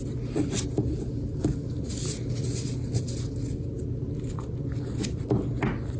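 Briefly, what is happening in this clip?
Gloved hands handling silver bullion coins: soft glove rustling and scattered light clicks as the coins touch.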